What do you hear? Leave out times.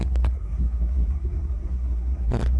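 Wind rumbling on a bicycle-mounted camera's microphone while riding in a road race, with scattered sharp knocks and rattles from the mount over road bumps.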